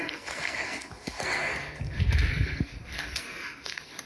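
Footsteps and light scuffs of hikers walking up a rocky, root-covered trail, with a brief low rumble about two seconds in.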